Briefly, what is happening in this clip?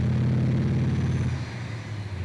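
Diesel engine of a loaded 150-tonne mining haul truck running.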